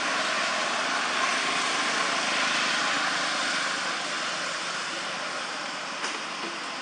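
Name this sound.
ambient noise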